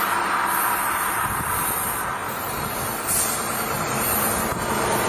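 Steady rushing of highway traffic as a large truck approaches, growing a little louder near the end.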